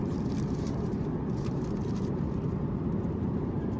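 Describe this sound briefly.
Steady cabin noise of a jet airliner in flight: an even, low rush.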